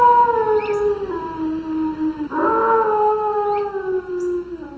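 Red wolf howling: two long howls, each sliding slowly down in pitch. The first, already under way, ends about two and a half seconds in, and the second begins right after it.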